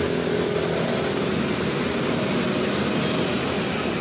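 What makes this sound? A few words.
vehicle engine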